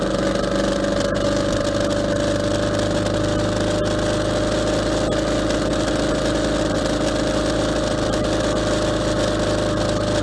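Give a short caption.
Ural sidecar motorcycle's flat-twin engine running on the road, with steady wind and road noise.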